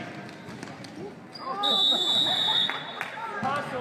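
Referee's whistle blown in one long steady blast about two seconds in, lasting over a second, over spectators shouting and a basketball bouncing on a hardwood gym floor.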